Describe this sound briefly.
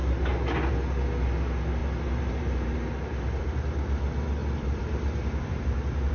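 Caterpillar 320D hydraulic excavator's diesel engine running under load as it digs, a steady low rumble.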